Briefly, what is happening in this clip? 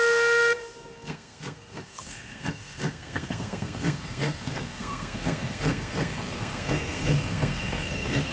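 Steam locomotive NM25 working past with steady exhaust beats that grow louder as it approaches.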